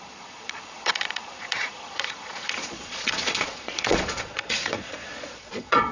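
Irregular light clicks and knocks of handling, as of a hand-held camera being moved and small objects shifted, with one louder knock about three and a half seconds in and a short ringing knock near the end.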